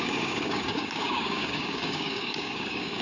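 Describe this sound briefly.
Two battery-powered John Deere ride-on toy tractors driving on asphalt: a steady gritty rumble of their hard plastic wheels rolling over the pavement, with a few sharp clicks.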